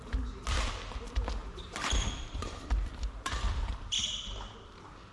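Badminton rally: sharp racket strikes on the shuttlecock about every second and a half, with footsteps thudding on the sprung wooden floor and brief shoe squeaks.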